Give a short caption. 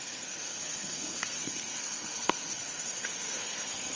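A steady high-pitched chorus of insects chirping, typical of crickets in late-summer grass.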